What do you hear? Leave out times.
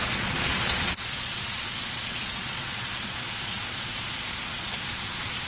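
Gochujang-marinated pork belly sizzling steadily in hot oil in a nonstick frying pan, with a few faint clicks.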